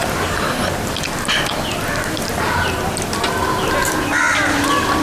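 A crow cawing in the background a couple of times near the end, over faint scattered clicks.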